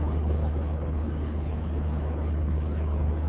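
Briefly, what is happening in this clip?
Steady low engine hum of a passenger train standing at a railway platform.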